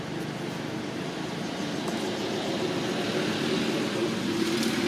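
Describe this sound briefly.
A motor vehicle passing.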